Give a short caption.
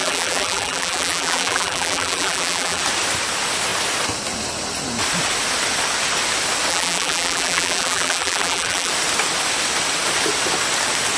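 Steady rain falling in rainforest, an even hiss with scattered small drip clicks.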